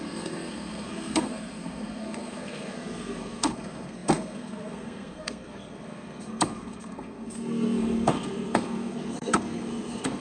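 A meat cleaver chopping raw chicken on a wooden chopping block: a series of sharp chops at uneven intervals. A steady low hum runs underneath and gets louder for a couple of seconds past the middle.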